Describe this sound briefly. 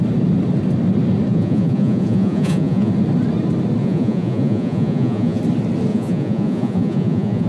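Steady low rumble of airflow and engines inside the cabin of an Airbus A330-200 descending on approach.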